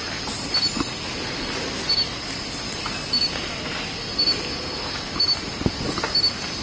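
Tropical forest ambience: a steady high insect hiss, with a short, high double chirp repeating about once a second. There are a few faint snaps.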